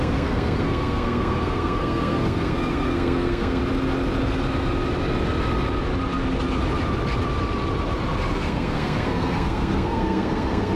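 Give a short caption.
Racing kart engine running hard, its note rising and falling with the revs.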